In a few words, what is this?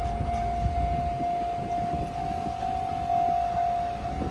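crossing bell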